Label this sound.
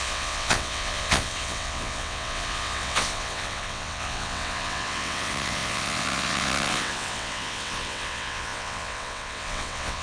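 garbage truck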